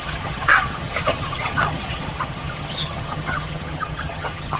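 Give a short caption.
Chickens clucking in short, scattered calls while they feed.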